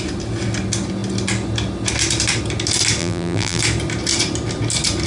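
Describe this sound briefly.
Metal jingles of a small tambourine rattling in short, irregular bursts as a kitten paws and bats at it.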